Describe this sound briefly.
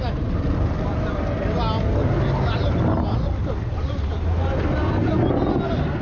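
Several men's voices talking and calling out, over a steady low rumble of the boat and wind on the microphone.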